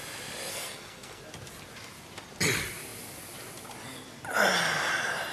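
A man's breaths and sighs: a soft exhale, a sharp sniff about two and a half seconds in, then a long breathy sigh with a little falling hum of voice near the end.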